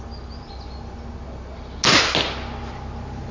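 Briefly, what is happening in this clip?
Low-power airgun arrow launcher firing a light arrow.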